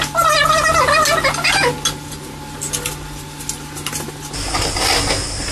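Pressure cooker whistle, a wavering, warbling tone that stops about one and a half seconds in. After it come faint clicks of kitchen scissors snipping fish.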